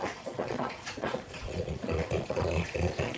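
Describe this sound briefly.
Two French Bulldogs eating and licking peanut butter from small bowls: a quick, irregular run of small licking and chewing clicks.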